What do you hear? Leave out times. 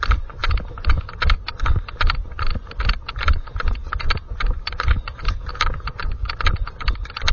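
Trail poles clicking against the ground in step with walking footfalls.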